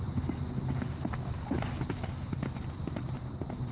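Hoofbeats of a horse moving over sand arena footing: short, irregular soft thuds a few times a second, the strongest about halfway through, over a steady low rumble.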